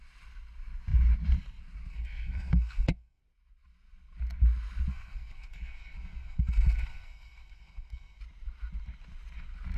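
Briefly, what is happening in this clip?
Skis scraping and sliding on snow in irregular surges as the skier turns down a steep couloir, with wind rumbling on the helmet camera's microphone.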